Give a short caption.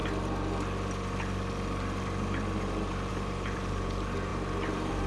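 Mercury outboard motor running steadily at low trolling speed.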